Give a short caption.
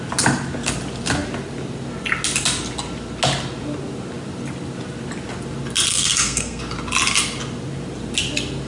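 Cooked crab-leg shells being cracked and snapped apart by hand: irregular sharp cracks.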